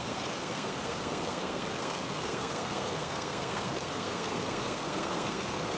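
Hail falling with rain on a wet concrete rooftop: a steady hiss of rain dense with small ticks of hailstones striking the ground.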